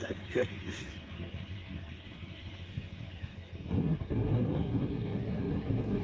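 Motorcycle running on the move with wind rushing over the microphone, growing louder about three and a half seconds in. Near the end there is a loud, held pitched sound.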